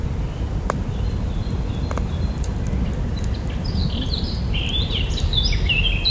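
Small stick campfire burning, with a few sharp crackles and pops. From about four seconds in, a bird sings a quick run of short, falling chirps.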